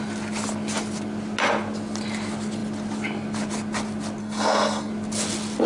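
Lavash sheets handled and pressed into a metal springform pan: quiet rustling, with one sharp knock about one and a half seconds in and a softer rustle near the end, over a faint steady hum.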